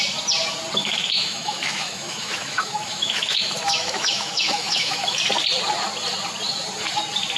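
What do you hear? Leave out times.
Small forest birds chirping in quick runs of short high notes, repeated again and again, over a steady high-pitched hiss.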